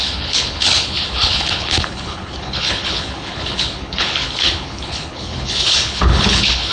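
Rustling and crinkling of a photo softbox's fabric and white diffuser cloth being handled and fitted into its silver-lined frame, with a few light sharp clicks, the clearest about two seconds in, and a dull bump near the end.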